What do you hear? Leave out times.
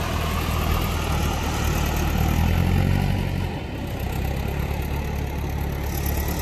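Tractor and outboard engines running over breaking surf during a beach boat launch.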